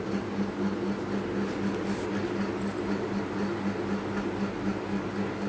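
A flat metal spatula stirring and scraping a thick, drying egg halwa mixture in an aluminium pot, over a steady low hum that pulses a few times a second.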